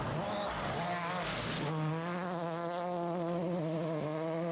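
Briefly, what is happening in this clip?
Rally car engines driven hard on a gravel stage, pitch climbing and dropping as the cars shift gear and lift off.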